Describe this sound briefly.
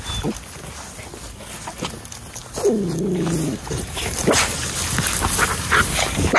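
Miniature dachshund barking in play at a much larger dog.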